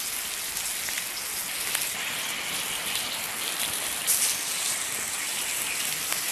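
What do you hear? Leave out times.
Steaks sizzling on thin iron griddle plates over a wood fire, a steady hiss with a few sharp pops.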